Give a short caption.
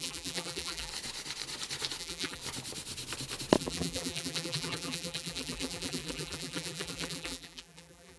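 Folded paper rubbed rapidly back and forth on dark blue denim, a rub test for whether the fabric's dye comes off.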